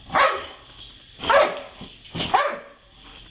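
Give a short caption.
Boxer dog barking in play at its ball toy.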